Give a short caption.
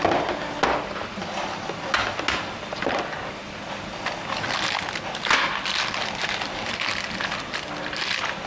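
Plastic parts case and packaging being handled: a plastic component box slid out of a cardboard box and opened, with several sharp clicks and knocks among the rustle of plastic bags of jumper wires and parts being rummaged through.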